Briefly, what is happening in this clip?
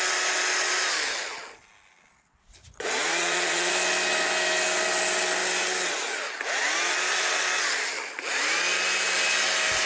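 Stihl chainsaw revving up to cutting speed and easing off again, over and over, as it makes short upward cuts into a small log to shape a mushroom cap.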